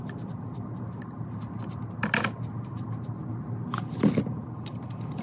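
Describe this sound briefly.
Small kitchen handling sounds: scattered clinks, taps and scrapes of a spoon, mug and containers, as sugar is spooned and stirred into a mug.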